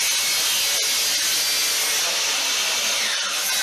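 DeWalt miter saw (chop saw) running loud and steady as its blade cuts through a piece of firewood, the motor's pitch dropping near the end.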